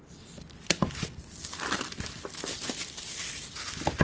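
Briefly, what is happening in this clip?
Plastic wrapping being cut and peeled off a new iPhone box, crinkling and tearing, with several sharp clicks and taps as the box is handled.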